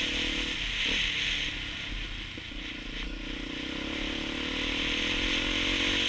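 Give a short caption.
Dirt bike engine running at speed, its note rising and falling with the throttle and dipping briefly several times as the rider eases off or shifts, over a steady rush of wind and road noise.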